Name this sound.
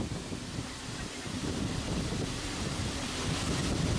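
waterfall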